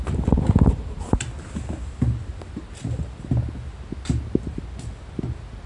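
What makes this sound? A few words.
handling noise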